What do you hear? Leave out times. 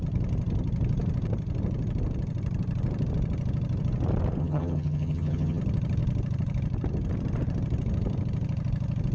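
Cruiser motorcycle engine running steadily while riding at low speed on a gravel road.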